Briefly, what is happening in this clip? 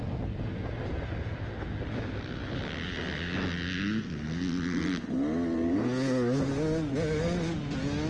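Dirt bike engine revving hard in repeated bursts, its pitch climbing and dropping again and again as the throttle is opened and closed.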